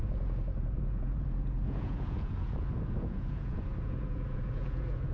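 Small excursion boat's engine running steadily under way, a constant low hum, with wind buffeting the microphone.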